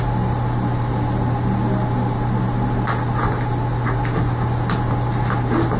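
Steady low room hum, with a few faint light clicks of cardboard wargame counters being set down and stacked on a mounted game map.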